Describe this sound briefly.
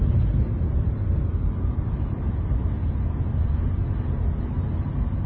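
Steady low rumble of a vehicle driving on the road, engine and road noise together.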